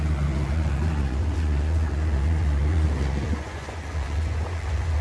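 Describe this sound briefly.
Yamaha 300-horsepower outboard motor driving a 27-foot boat under way.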